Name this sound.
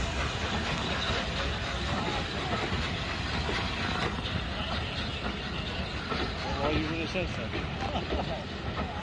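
steam locomotive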